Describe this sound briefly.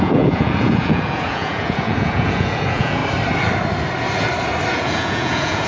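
Airliner flying low overhead as it climbs out over the sea: a steady engine rumble with faint tones that slowly sweep up and down.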